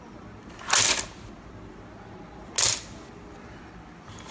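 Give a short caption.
Plastic interlocking building pieces sliding out of a toy dump truck's tipped bed and clattering onto a wooden tabletop. There are four clatters.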